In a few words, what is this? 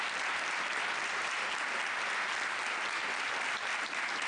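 crowd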